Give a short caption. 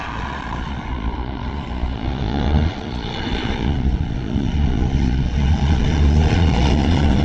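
Jet airliners landing.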